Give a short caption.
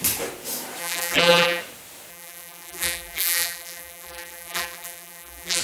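Swishes of clothing and bare feet thudding and sliding on a tiled floor during taekwondo kicks and strikes: about half a dozen separate quick whooshes and thumps.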